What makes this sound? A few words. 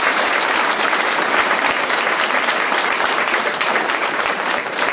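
crowd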